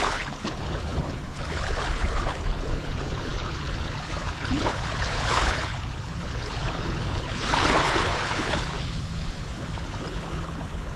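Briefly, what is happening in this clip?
Small Mediterranean waves washing onto a rocky shore.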